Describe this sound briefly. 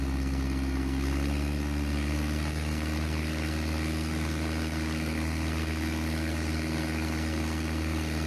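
Engine-driven deck water pump running steadily, feeding a high-pressure wash-down hose.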